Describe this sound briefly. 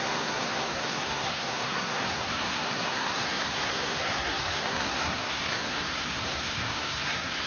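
Fountain jet splashing down into its pool.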